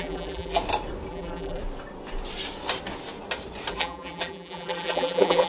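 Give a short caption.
A wooden spoon stirring broth and vegetables in an enamelled pot, with scattered faint clicks and knocks of the spoon against the pot.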